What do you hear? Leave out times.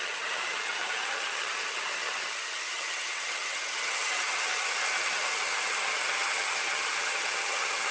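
Fairchild J44 turbojet spinning up during a start attempt.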